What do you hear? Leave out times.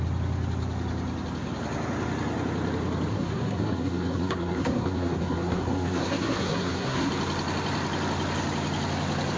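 1974 Ford F-350's 390 V8 idling steadily, still cold after a start following two weeks of sitting.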